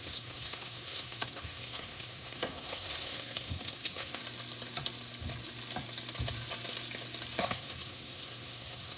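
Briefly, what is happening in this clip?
Food sizzling and frying in a nonstick frying pan, with scattered sharp clicks and pops.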